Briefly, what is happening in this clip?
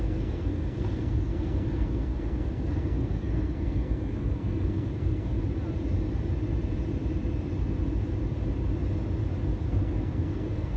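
Steady, loud cabin noise of a jet airliner on descent, heard inside the cabin: engine and airflow noise, deep and unbroken.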